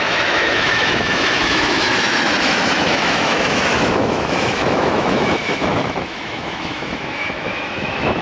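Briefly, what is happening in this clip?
Boeing 747-400 jetliner on landing approach passing low overhead.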